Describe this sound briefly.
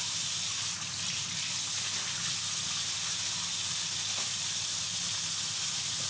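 Kitchen faucet running steadily, its stream splashing over a black chicken being rinsed by hand in the sink.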